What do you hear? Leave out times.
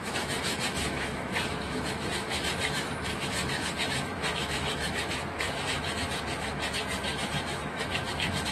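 Gloved hands rolling raw minced pork and beef into meatballs between the palms: a steady soft rubbing and squishing of glove against meat.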